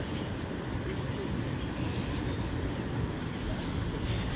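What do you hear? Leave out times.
Steady low rumble of distant road traffic, with a few faint, short high clicks and chirps scattered through it.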